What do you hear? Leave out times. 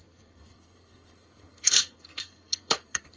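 Irregular metallic clicks, clinks and scrapes from a folding hex key set working the bolts of a finned air compressor head, with occasional knocks as the head and pulley are handled on the bench.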